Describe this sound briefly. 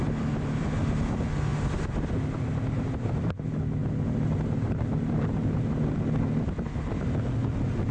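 Small motorboat underway: the engine runs at a steady pitch over the rush of water and wind buffeting the microphone.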